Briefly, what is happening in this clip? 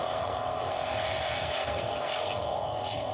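Electric backpack sprayer's pump buzzing steadily with a fixed pitch.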